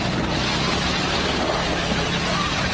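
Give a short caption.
Pulling tractors' engines running hard, with voices in the background.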